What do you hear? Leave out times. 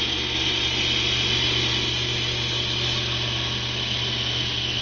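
MotionCat CNC wood lathe running as it turns a wooden spindle.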